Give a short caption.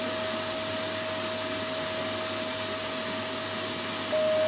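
Vacuum cleaner running steadily: a constant rushing hiss with a high motor whine held on one pitch.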